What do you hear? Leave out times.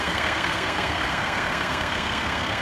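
2010 International 7500 crane truck's Maxxforce 10 diesel engine idling steadily.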